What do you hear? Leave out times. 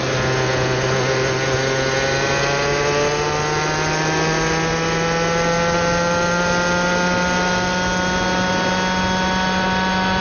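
A racing kid kart's engine heard from on board at full race pace, climbing in pitch along the straights and dropping back for the corners several times.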